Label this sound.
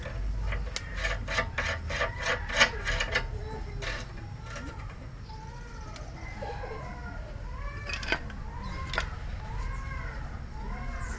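wrench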